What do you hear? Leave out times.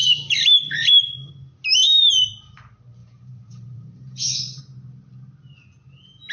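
Oriental magpie-robin (kacer) singing loud, varied whistled phrases of quick sweeping notes, in two groups.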